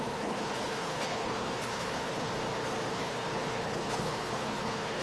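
Two-nozzle margarine filling machine and the factory machinery around it running: a loud, steady hum with a constant whine, and a few faint clicks.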